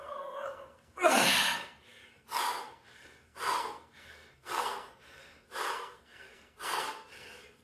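A man's hard, forceful breaths through the mouth, gasping exhalations about one a second, the loudest about one and a half seconds in: he is winded under a loaded barbell during a heavy set of squats.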